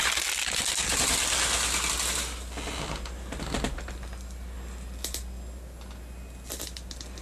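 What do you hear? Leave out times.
Crinkly plastic wrapping being peeled and torn off a Miniverse Make It Mini Food surprise ball. It comes in bursts of crinkling with a quieter pause early on and a few sharp clicks among them.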